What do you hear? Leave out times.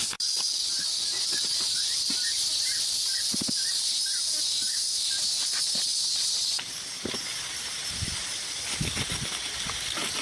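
A steady, high-pitched insect drone that starts and stops abruptly.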